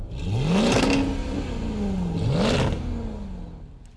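Car engine revved twice, each rev climbing quickly and then falling away slowly, just under two seconds apart.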